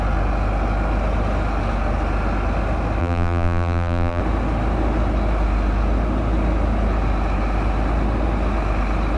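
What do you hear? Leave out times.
Heavy diesel earthmoving machinery running steadily with a deep engine rumble.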